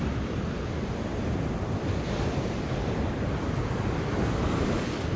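Ocean surf breaking and washing below, a steady rush of waves, with wind rumbling on the microphone.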